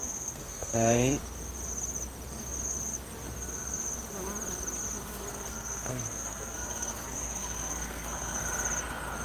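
An insect chirps in short, high, pulsed trills, each about half a second long, repeating in a steady rhythm over a faint outdoor background.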